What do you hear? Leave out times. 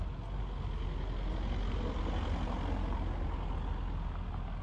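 Road traffic passing close by.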